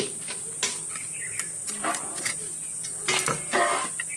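Climbing perch (koi fish) being scaled and cleaned by hand against a boti's iron blade: irregular sharp scrapes and clicks, several close together about three and a half seconds in. A steady high insect chirr runs underneath.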